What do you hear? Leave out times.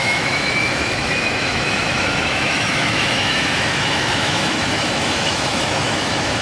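Gulfstream G550 business jet's twin Rolls-Royce BR710 turbofans running with a steady high whine.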